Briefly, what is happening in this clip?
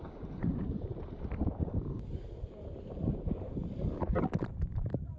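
Wind buffeting the microphone and water rushing past a racing catamaran sailing fast, with a few sharp knocks and rattles from lines and deck gear.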